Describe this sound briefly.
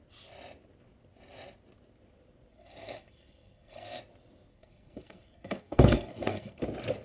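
Metal chainsaw parts and hand tools being handled on a workbench while the bar and chain are refitted.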